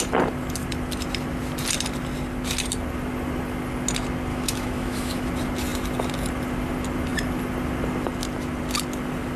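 Small metallic clicks and ticks as a gramophone's tone arm is handled and swung into place, scattered irregularly over a faint steady hum.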